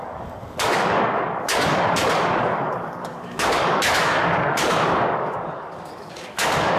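Rifle shots fired singly at an uneven pace, about nine in all, each loud crack followed by a long echoing decay in the enclosed indoor range.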